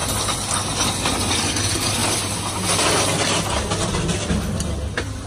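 Wheeled shopping basket trolley rolling and rattling over a tiled supermarket floor, over a steady low hum.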